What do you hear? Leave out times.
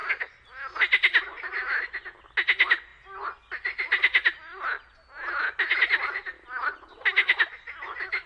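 A chorus of frogs croaking at a pond.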